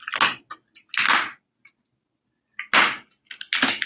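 A shipping box's tape and cardboard being cut open with a scalpel: short scratchy strokes about a second apart, then a quicker run of them near the end.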